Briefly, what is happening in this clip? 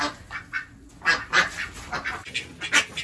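Chickens clucking in a coop while a shovel digs into packed old bedding and manure on the floor, making repeated short scrapes and knocks.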